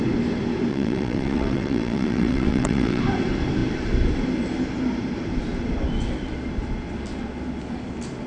Wannsee, Deutschland - Sbahn-Stop
on track, waiting